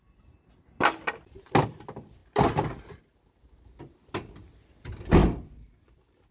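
Knocks and clunks of tools and gear being handled in the back of a work van, with the van's rear door moved. About five separate clunks, the loudest a heavy thud about five and a half seconds in.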